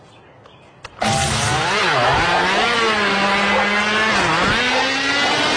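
A motor engine's sound comes in suddenly about a second in and runs at a steady pitch, dipping briefly twice and rising slightly near the end, like revving.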